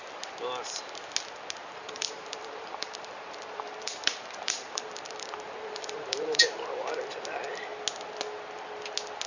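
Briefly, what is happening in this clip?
Wood campfire crackling, with sharp pops from the burning sticks scattered irregularly throughout, a few much louder than the rest.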